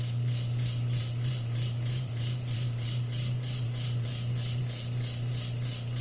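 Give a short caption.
Whirlpool top-load washing machine draining and spinning its load.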